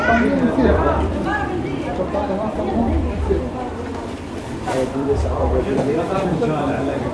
:jaramanah: :at another iraqi bakery: - twentyfour
Syria, 29 October 2008